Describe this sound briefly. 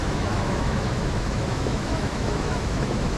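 Steady ambience of a busy railway station concourse: a continuous wash of distant crowd voices and movement.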